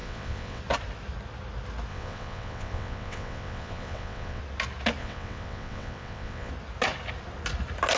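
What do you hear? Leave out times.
Skateboard rolling on skatepark concrete, its wheels giving a steady low rumble, broken by many sharp clacks of the board striking the ground.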